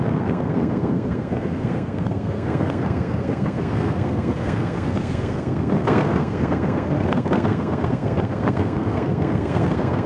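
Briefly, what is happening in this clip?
Wind buffeting the microphone of a moving scooter, over a steady rush of road and engine noise.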